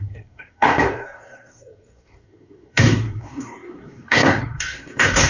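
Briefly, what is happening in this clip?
Stainless-steel plates and bowls being picked up and set down.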